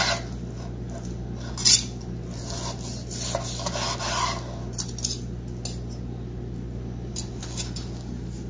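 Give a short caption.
Chef's knife sawing through a seared ribeye on a wooden cutting board: a few separate rasping strokes through the crust.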